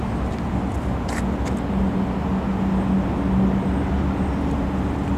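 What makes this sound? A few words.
traffic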